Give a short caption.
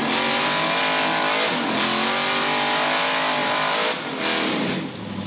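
Off-road buggy's engine revved hard at full throttle again and again.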